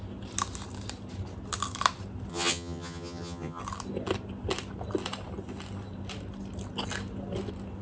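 Close-up biting and chewing of fried quail, with short irregular crunches now and then. The quail is tender but not very crispy, in the eater's judgment.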